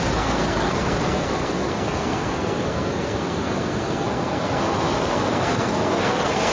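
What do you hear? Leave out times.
Sea surf washing in, with wind on the microphone.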